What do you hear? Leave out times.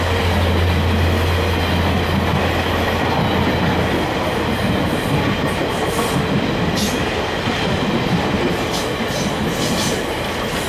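VIA Rail's The Canadian, its stainless-steel passenger cars rolling past at speed: a steady rumble of steel wheels on rail with scattered clicks over the rail joints.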